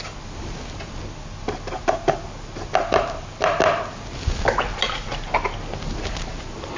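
Paintbrush tapping and dabbing against a paint palette while paint is mixed: a run of small taps and clicks starting about one and a half seconds in, the loudest few in the middle, then fainter ones.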